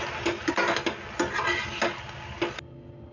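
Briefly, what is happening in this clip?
A spoon stirring vegetable manchurian in a steel pan, clinking and scraping against the metal over a steady sizzle of the sauce.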